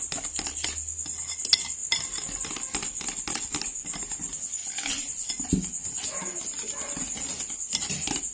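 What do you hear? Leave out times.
Metal wire whisk beating thin gram-flour batter in a glass bowl, its wires clicking and tapping rapidly and irregularly against the glass.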